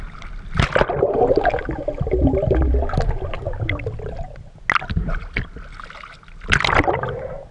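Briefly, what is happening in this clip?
Seawater sloshing, splashing and gurgling around a snorkeler's camera as it breaks the surface and goes back under, with several sharp knocks and splashes.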